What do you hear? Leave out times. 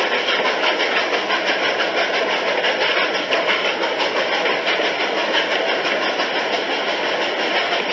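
A train running on the rails.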